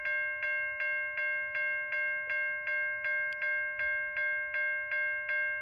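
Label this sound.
crossing bell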